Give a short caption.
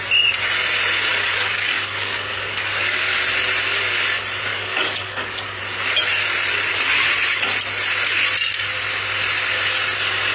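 Steady hissing machine noise of a hydraulic concrete pile breaker hung from a crane, working on concrete pile heads, with a low hum underneath and a few small knocks.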